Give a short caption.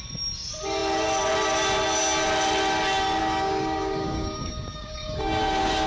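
Norfolk Southern diesel freight locomotive's air horn sounding a multi-note chord in three long blasts, over the steady rumble of the freight cars rolling past.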